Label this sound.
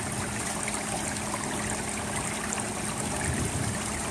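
rain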